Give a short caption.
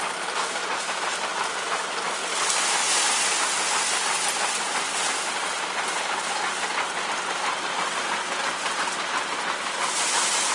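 Old drum threshing machine running and threshing hand-fed grain stalks.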